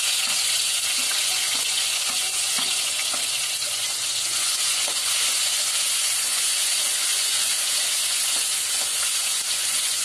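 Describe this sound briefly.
Chopped tomatoes and green chillies frying in hot oil in a pan, a steady sizzle, with scattered light clicks and scrapes from a steel spoon stirring them.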